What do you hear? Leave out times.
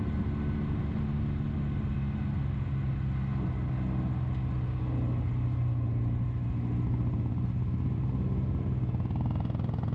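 Polaris RZR side-by-side engine running steadily at a fairly constant low engine speed.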